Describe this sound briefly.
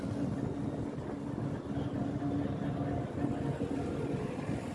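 Minibus engine and road noise heard from inside the moving bus: a steady, loud drone under a rush of tyre and wind noise.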